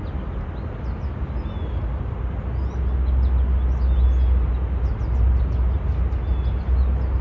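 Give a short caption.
Outdoor ambience.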